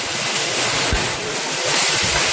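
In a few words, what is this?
hiss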